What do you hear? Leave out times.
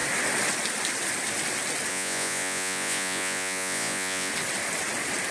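Steady rain falling, an even hiss dotted with scattered ticks of individual drops.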